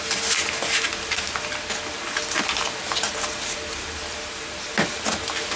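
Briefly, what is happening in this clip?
Sheets of printing paper and tissue interleaves rustling and sliding as they are lifted and turned over in a cardboard archival box, with a run of small ticks and taps.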